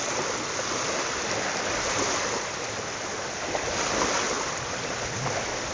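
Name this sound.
water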